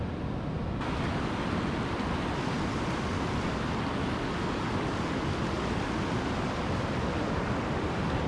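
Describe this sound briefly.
Steady rush of a rain-swollen stream and waterfall, a continuous noise without let-up, broken by three brief silent dropouts.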